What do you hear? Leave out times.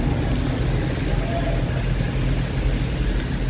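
Scania R tractor unit's diesel engine idling steadily, a low even hum.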